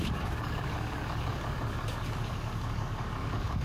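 6.7-litre Cummins turbodiesel straight-six idling steadily, heard from inside the cab as a low rumble, with a couple of short knocks right at the start.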